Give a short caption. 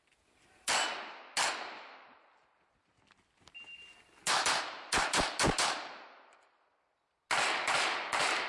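Glock 17 9 mm pistol fired in quick strings of two to six shots, each shot trailing off in a short echo.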